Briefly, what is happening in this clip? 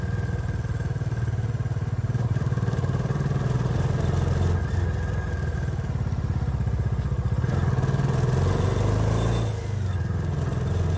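Motorcycle engine running under way, with steady wind and tyre noise over it. The engine note changes pitch a few times.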